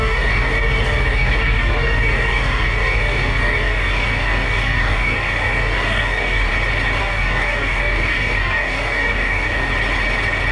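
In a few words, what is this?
jet ski engine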